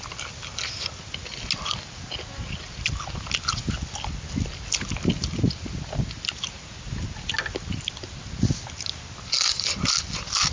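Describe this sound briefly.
Close-miked chewing and mouth sounds of a person eating boiled buffalo offal and fresh vegetables, a steady run of small wet clicks.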